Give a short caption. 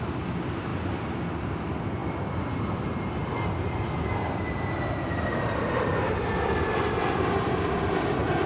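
Jet engines of a JetBlue Airbus A320 climbing out after takeoff.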